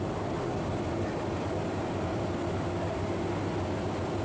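Steady, even rushing roar with a faint low hum underneath and no distinct knocks or clinks: background noise of a working kitchen, with a large pot of biryani liquid on the stove.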